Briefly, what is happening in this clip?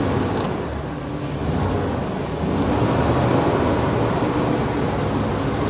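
Ford delivery truck's engine running, heard from the driver's seat, given a few light revs above idle.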